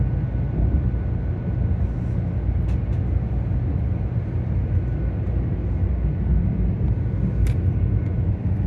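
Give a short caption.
Cabin noise inside a moving 500-series Shinkansen: a steady low rumble of the train running on the track, with a faint steady high tone over it.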